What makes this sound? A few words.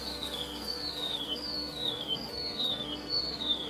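underwater speaker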